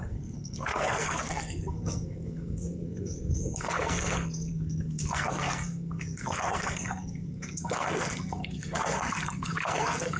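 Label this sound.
water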